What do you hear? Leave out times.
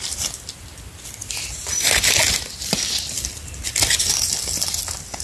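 Irregular rustling and crackling of dry leaf litter while mushrooms are picked from the ground.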